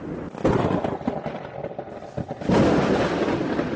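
Thunderstorm: a sharp thunder crack about half a second in, then a louder clap a little past halfway that rumbles on, over a steady hiss of rain.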